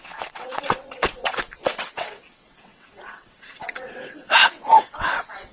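Close-miked mouth and throat sounds of a man drinking water: a run of small clicks and swallows, a short lull, then a few loud, rough vocal noises a little past the middle, which he puts down to maybe a muscle spasm.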